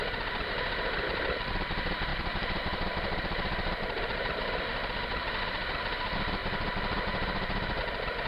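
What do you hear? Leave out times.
Steady rushing of wind on the microphone and longboard wheels rolling on asphalt during a downhill ride.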